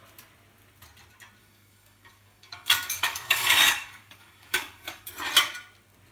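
Ceramic plates clattering against a wire dish rack as one is pulled out, with a few light clicks and then two bursts of rattling, about two and a half and four and a half seconds in.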